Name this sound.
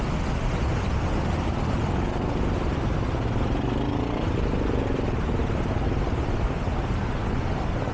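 river and traffic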